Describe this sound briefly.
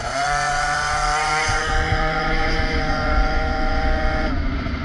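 KTM SX 50's small two-stroke engine under riding: its revs climb and fall back again and again as the throttle is opened and closed, over a low wind rumble on the microphone.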